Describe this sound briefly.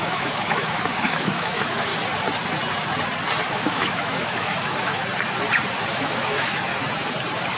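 Steady, high-pitched insect drone.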